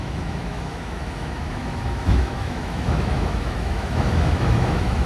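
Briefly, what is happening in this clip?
Elevated 7-line subway train passing overhead on Roosevelt Avenue.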